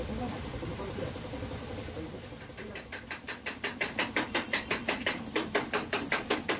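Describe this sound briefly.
Mixed workshop noise.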